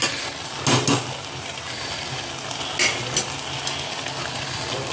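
A metal spoon clinking a few times against a stainless steel pot of grated carrots in milk, with a faint steady hiss from the pot underneath.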